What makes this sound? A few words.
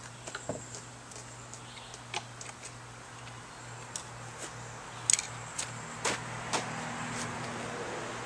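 thrown screwdriver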